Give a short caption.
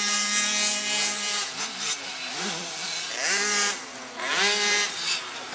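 Motocross bike engines racing.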